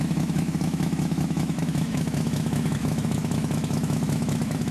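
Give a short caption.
1966 Harley-Davidson Panshovel's V-twin engine running steadily.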